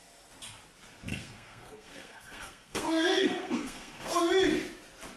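Three loud shouted vocal calls, each about half a second long and a second and a half apart, like the "oi" calls shouted during Muay Thai sparring. A dull thump comes about a second in.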